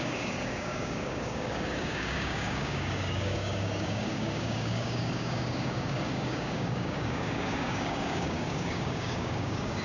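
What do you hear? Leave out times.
Heavy diesel tractor-trailer trucks driving past with their engines running, over steady road traffic noise.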